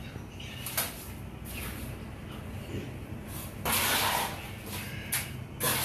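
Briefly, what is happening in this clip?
Wet cement mortar being worked by hand and trowel around the base of a drain pipe.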